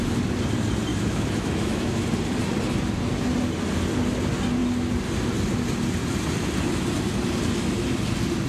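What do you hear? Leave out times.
CSX Tropicana juice train led by two GE ES44AH locomotives sounding its horn for a grade crossing: a long blast, a short one.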